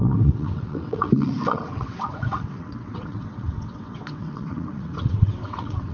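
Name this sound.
drain water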